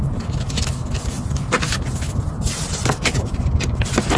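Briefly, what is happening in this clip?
Hands handling a cardboard album digipack and its paper inserts: card and paper rustling, folds and pages flicked open, with scattered light taps and scrapes over a low steady hum.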